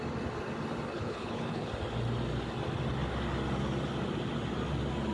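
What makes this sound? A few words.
background noise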